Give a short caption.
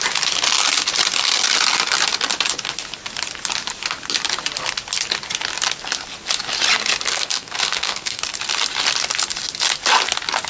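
Foil Pokémon card pack wrappers crinkling and rustling as hands handle them and work them open.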